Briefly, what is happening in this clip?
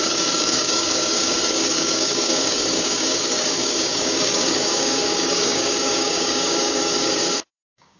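Ferrari bench drill press running steadily on its roller-chain drive: a continuous motor hum with steady tones under the whir and rattle of the chain over its sprocket clusters.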